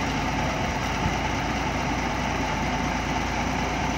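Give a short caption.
Heavy diesel engine idling steadily, with no revving or change in pitch.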